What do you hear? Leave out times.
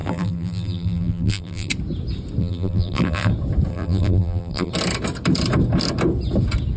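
Ratchet wrench clicking in short, irregular runs as bolts on the air-filter mounting plate are turned.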